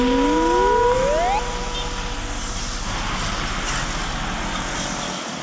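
Two held tones and a rising whistle-like glide that end about one and a half seconds in, then passing road traffic (motorcycles and a flatbed truck), fading away toward the end.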